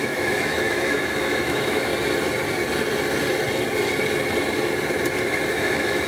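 Bayou Classic SP40 double-jet propane burner running under a stockpot with a steady rushing noise.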